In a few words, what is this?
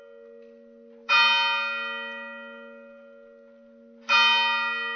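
church bell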